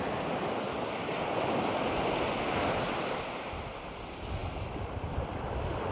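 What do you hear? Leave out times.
Small ocean waves breaking and washing up a sandy shore.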